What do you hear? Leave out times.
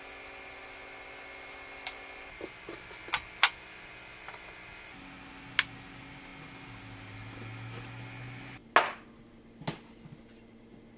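Wooden plane bodies and parts being picked up and set down on a wooden workbench and a glass-topped scale: scattered sharp knocks, taps and clicks, denser in a few clusters, over a steady background hum.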